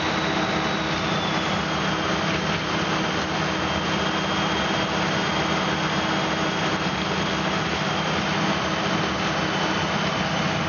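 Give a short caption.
Ikarus 280.26 bus's Rába D10 diesel engine running loudly under way, heard from inside the passenger cabin.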